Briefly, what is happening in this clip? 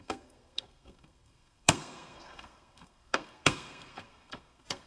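A screwdriver prying the side vent trim off a Toyota MR2's quarter panel, its plastic retaining clips popping: an irregular run of sharp clicks and knocks, a few of them loud snaps.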